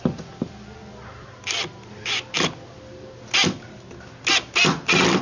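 Bosch 18V cordless drill/driver running small screws briefly in and out of a pre-drilled wooden block, in about seven short bursts, the longest near the end. The driver bit in use is too big for these screws.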